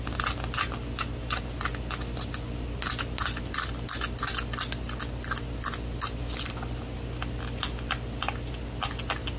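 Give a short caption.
Gloved fingertips tapping on a small shot glass with a handle.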